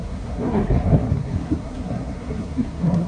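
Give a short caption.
Cabin noise of a class 350 Desiro electric multiple unit running.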